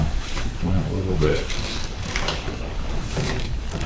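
Creaking and several sharp clicks from a padded chiropractic adjustment table as the patient's body shifts on it during a side-posture adjustment, with short low voice sounds in the first second and a half.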